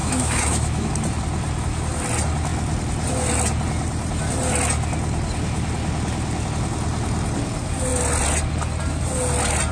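Homemade tractor-driven flywheel log splitter: the tractor engine runs steadily while logs split against the spinning wheel with a sharp crack every second or so, about six in all with a pause in the middle.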